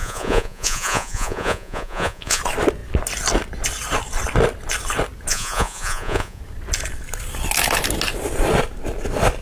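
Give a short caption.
Fluffy white ice being bitten and chewed by mouthfuls: a dense, continuous run of crunching.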